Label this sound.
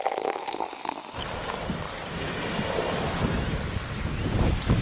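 wind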